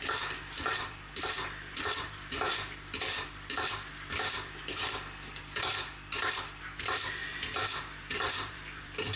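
Knife chopping a stalk of celery on a cutting board, steady sharp strokes about two a second.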